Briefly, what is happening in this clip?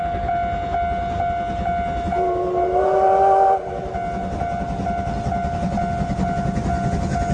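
Japanese level-crossing alarm ringing in steady repeated strikes.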